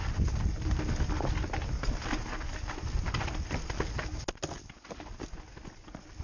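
Mountain bike clattering down a rocky trail: tyres knocking over rock and the bike rattling, over a low rumble. A sharp loud clack comes just under four and a half seconds in, and the clatter is quieter after it.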